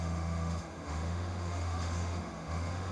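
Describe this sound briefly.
Heavy earthmoving machine's diesel engine running steadily under work, its low note dipping briefly now and then.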